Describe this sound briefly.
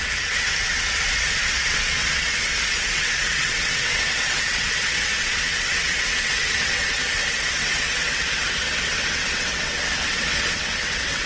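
Steam locomotive letting off steam: a loud, steady hiss that holds without a break.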